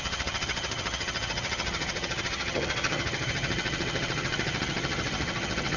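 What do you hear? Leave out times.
Small battery-powered DC motor spinning an off-centre weight under a cardboard shake table: a steady, rapid buzz as it shakes the platform, with a few light knocks.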